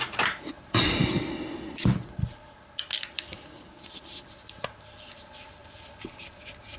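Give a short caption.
Scattered metal clicks, taps and short scrapes as an American Lock 1100 padlock is taken apart with a screwdriver and its brass pin-tumbler cylinder is handled.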